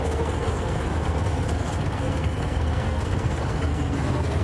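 Tracked armoured vehicles driving past at close range: heavy diesel engines giving a steady, loud low rumble, with the clatter and hiss of the tracks on the road.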